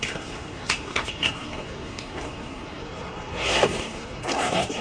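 Close-up wet chewing with a few small mouth clicks, then near the end two slurps as a wide, flat glass noodle in mala broth is sucked in.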